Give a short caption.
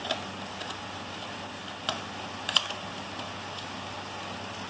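A small cardboard toy box being opened and its wrapper handled by hand.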